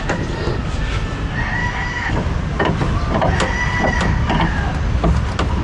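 A rooster crowing twice, each crow held about a second, over scattered sharp knocks of a hammer on timber.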